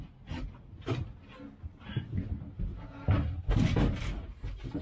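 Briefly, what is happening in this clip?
A hand truck with a tall boxed piece of furniture being wheeled and unloaded on the plywood floor of a moving truck's cargo box: a run of irregular knocks and thumps.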